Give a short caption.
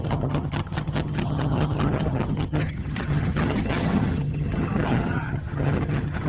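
Loud wind rushing over a body-worn camera's microphone under an open parachute canopy, a steady roar with brief dips. Indistinct voices come through the wind now and then.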